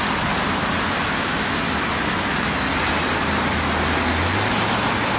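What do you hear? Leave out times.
Road traffic on a city street: a steady rush of passing cars.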